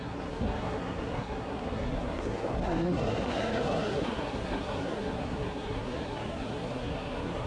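Surf washing onto a beach, a steady rush of waves that swells loudest about two and a half seconds in, with wind thumping on the microphone a couple of times.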